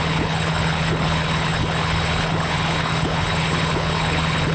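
Piper PA-28's piston engine and propeller droning steadily in cruise, heard inside the cabin.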